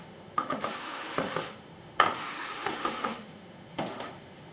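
Small electric precision screwdriver whirring in two runs of about a second each as it backs out a small screw, with light clicks of the bit on the metal.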